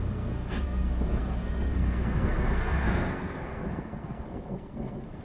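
A long roll of thunder over rain: a deep rumble that swells for about three seconds and then dies away.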